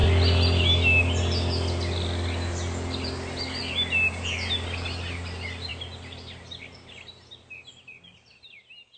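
Many birds chirping and calling over a steady low drone, the whole soundtrack fading out gradually to silence near the end.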